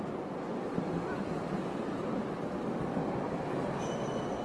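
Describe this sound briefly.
Tram running on street rails, a steady rumble.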